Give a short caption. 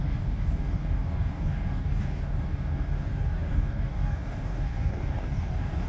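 Steady low vehicle rumble heard from inside a car's cabin.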